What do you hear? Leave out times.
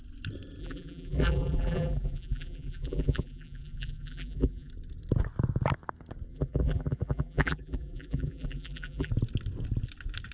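Underwater sound from a camera filming below the surface: a low, muffled rumble of moving water with scattered clicks and crackles. A few louder rushing surges stand out.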